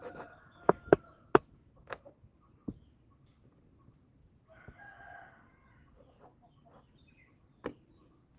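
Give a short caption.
Stiff, dry areca palm leaf sheath crackling and snapping sharply a few times as it is bent and pressed into a cap shape.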